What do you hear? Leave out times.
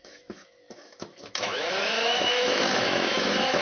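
Electric hand mixer beating flour into batter in a steel bowl.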